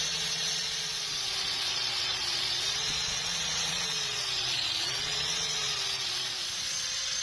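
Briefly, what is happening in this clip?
Angle grinder with a wire brush running against a rusty steel flat bar, scouring the rust off down to bright bare metal.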